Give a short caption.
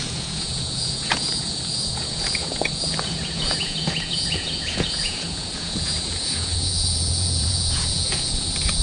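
Steady high-pitched insect chorus, with scattered light clicks and rustles from camera gear being handled in a bag.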